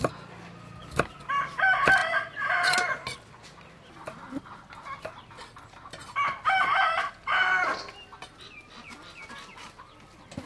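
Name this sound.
rooster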